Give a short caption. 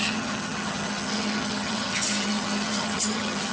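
A steady hum with scattered metallic knocks as steel parts are handled.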